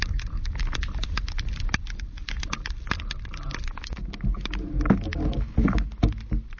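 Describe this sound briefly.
Wind buffeting a boat-mounted microphone and water rushing along the hull of a sailing canoe moving fast through a rain squall. Over it runs a dense patter of sharp ticks from spray and raindrops striking the camera.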